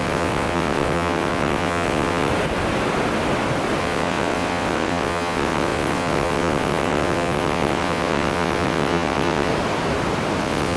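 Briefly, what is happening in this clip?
Ocean surf: waves breaking and washing onto the shore in a steady, continuous rush.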